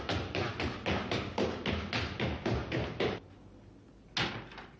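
Quick footsteps running up a staircase, about four steps a second, which stop a little over three seconds in. Near the end there is a single knock, like a wooden door or cupboard being shut.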